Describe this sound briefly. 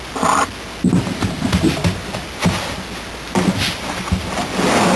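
Hands handling and pressing a lump of moist clay wrapped in canvas: irregular soft thumps and the rustle and rub of the cloth.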